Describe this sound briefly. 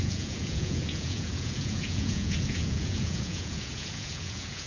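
Steady rain hissing through a thunderstorm.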